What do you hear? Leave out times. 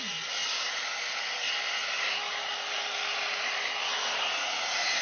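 Amika round blow dryer brush running steadily, its fan blowing hot air through the hair in a continuous rushing hiss with a faint, steady high whine.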